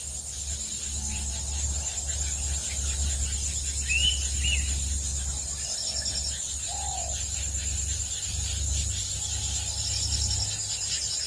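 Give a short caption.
Insect chorus.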